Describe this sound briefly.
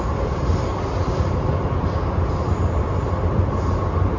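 Hong Kong MTR M-train heard from inside a passenger car while running between stations: a steady rumble of wheels on rail.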